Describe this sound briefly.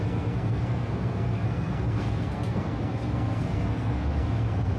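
Cabin of an MTR M-Train (Metro Cammell) subway car under way.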